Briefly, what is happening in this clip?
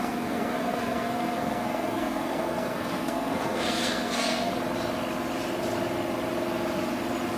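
Boat engine running steadily with an even, unchanging drone, slowly getting a little quieter.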